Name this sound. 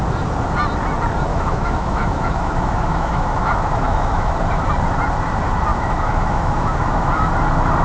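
goose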